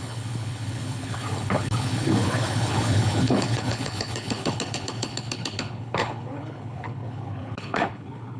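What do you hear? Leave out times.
Wooden pieces and dowels knocking against each other and the workbench as curved pine segments are fitted with dowels.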